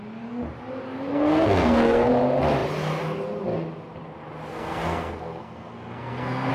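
Performance cars accelerating past one after another, with loud exhaust. The engine note rises with each car, loudest about one and a half seconds in and again near the end.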